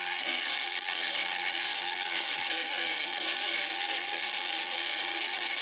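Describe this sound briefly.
Relay sequencer running, its relays switched by a 555 timer clock: a steady harsh buzz.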